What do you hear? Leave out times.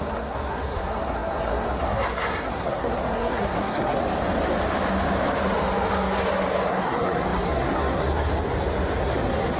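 Class 444 Desiro electric multiple units running through the station, a steady rolling rumble with wheels clattering over pointwork.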